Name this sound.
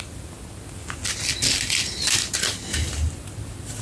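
plastic bag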